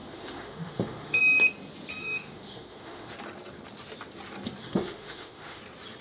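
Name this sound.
metal detector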